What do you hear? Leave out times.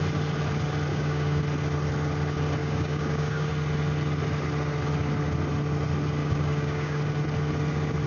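Snowmobile engine running steadily at one speed, heard from the machine itself, with an even hiss of track and wind over it.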